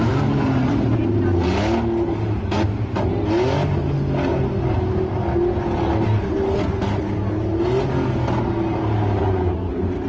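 Demolition-derby minivan engines revving, their pitch rising and falling repeatedly over a steady low drone. A few sharp crash impacts come between about one and a half and three and a half seconds in.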